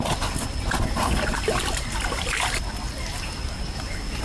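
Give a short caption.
Knife chopping lemongrass.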